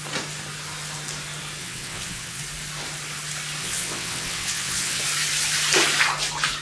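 Showers running in a tiled shower room: a steady hiss of spraying water that gets louder over the last couple of seconds, with a steady low hum underneath.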